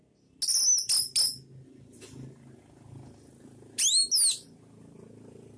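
Orange-headed thrush singing: a quick run of three loud, sharp high notes about a second in, then two loud sweeping whistled notes, one rising and one falling, near the four-second mark, over a steady low background hum.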